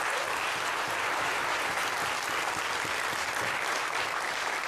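Lecture-hall audience applauding steadily, many hands clapping at once, easing off a little near the end.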